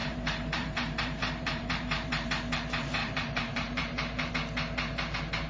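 A machine running with a steady hum and a fast, even ticking, about six or seven ticks a second.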